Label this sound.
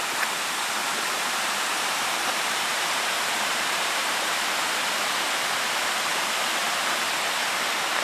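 stream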